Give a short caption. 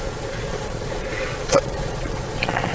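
Steady low hum inside a car's cabin in slow traffic.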